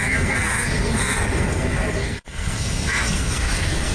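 A bird calling three times in quick succession, about half a second apart, then once more faintly past the middle. The sound cuts out completely for an instant around halfway through.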